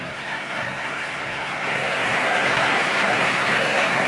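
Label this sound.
audience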